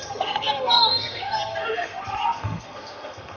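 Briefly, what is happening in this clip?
Basketball bouncing on a hardwood gym floor, with players and spectators calling out over it.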